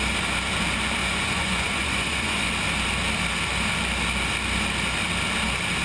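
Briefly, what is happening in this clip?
Cessna 172's piston engine and propeller running steadily in flight, mixed with wind noise, heard from a camera mounted on the wing.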